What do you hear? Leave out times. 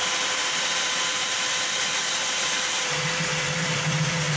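Corded electric drill driving a paddle mixer through a bucket of thick grease, stirring back in liquid that had separated out.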